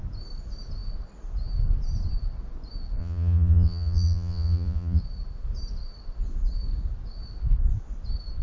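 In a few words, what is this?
songbird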